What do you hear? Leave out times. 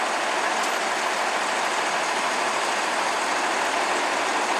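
A diesel transit bus's rear-mounted engine idling at a stop, a steady, even running noise from the engine compartment.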